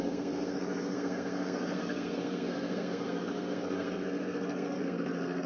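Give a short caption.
RC crawler's Holmes Hobbies Trailmaster 550 brushed electric motor and geared drivetrain whining at a steady pitch as it drives.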